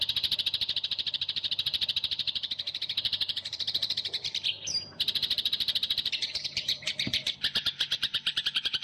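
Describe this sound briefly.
Sparrows giving rapid, dense trains of chirps, the harsh chatter of sparrows fighting.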